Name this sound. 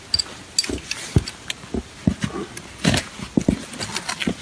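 rescue gear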